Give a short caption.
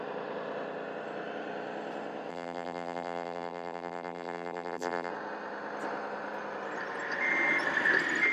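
Radio-controlled scale truck's sound module playing a diesel engine running, its pitch rising and falling slightly with the throttle.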